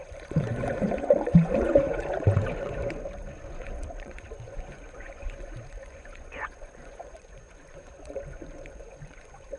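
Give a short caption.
Muffled underwater water noise with faint scattered ticks.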